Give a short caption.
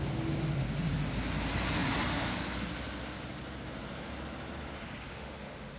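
Siemens RegioSprinter diesel railcar running past, with a thin high whistle that wavers in pitch over the running noise.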